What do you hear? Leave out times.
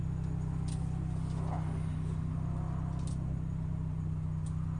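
Car engine idling steadily while the car is stopped, heard from inside the cabin.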